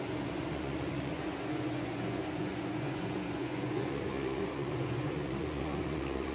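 Steady machine hum, a few low tones held over an even hiss.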